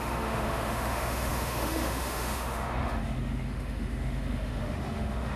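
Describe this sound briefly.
Heavy truck's diesel engine idling steadily.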